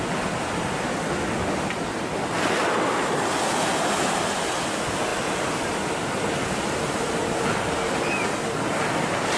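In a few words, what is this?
ocean waves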